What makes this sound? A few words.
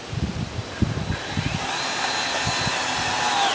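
power drill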